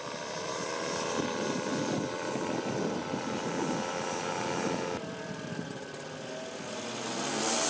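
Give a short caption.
Paramotor engine and propeller: a rough, rattling idle.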